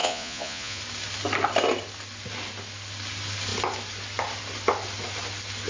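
Bean sprouts frying with a steady sizzle in a pan while they are stirred and seasoned, a spatula scraping around one and a half seconds in and clinking sharply against the pan several times. A faint steady low hum sits underneath.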